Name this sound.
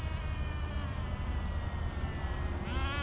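nitro RC engine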